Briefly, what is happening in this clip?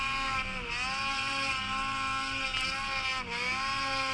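Ski-Doo Gen 4 850 snowmobile with an RK Tek big-bore kit, its two-stroke engine held at high revs under load in deep powder. The revs dip briefly and climb back several times as the throttle is eased and reapplied.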